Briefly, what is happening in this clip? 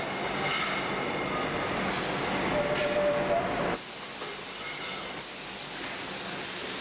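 Motorcycle wheel rim roll forming machine running.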